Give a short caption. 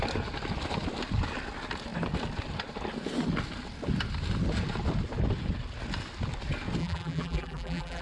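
Trek Fuel EX 8 full-suspension mountain bike ridden along a dirt trail: tyres rolling and the bike rattling and knocking over bumps, with wind buffeting the microphone.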